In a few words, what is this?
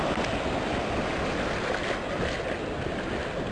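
sea waves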